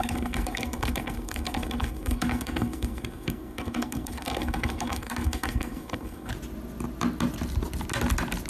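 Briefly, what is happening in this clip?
Many small, irregular clicks and taps of hard plastic RC car chassis parts and screws, handled and fitted by hand on a Tamiya TB-01 chassis, over a faint steady hum.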